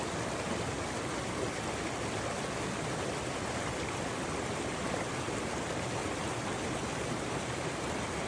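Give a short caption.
A rocky creek rushing and splashing over boulders in a steady, even wash of water noise.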